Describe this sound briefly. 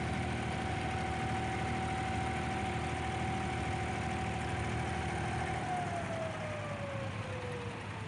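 Boat engine of an abra water taxi running steadily.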